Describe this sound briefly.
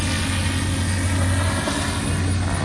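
Electric motors and propellers of the NASA Langley Aerodrome No. 8 tandem tilt-wing VTOL testbed buzzing steadily in flight.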